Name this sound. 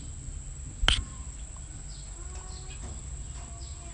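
outdoor ambience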